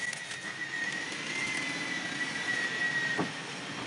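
Steady background noise of a car body repair workshop, with a faint high whine that cuts off with a click a little over three seconds in.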